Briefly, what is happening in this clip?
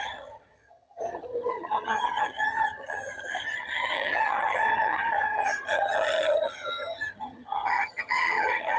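Roosters crowing, several calls overlapping one another in long stretches.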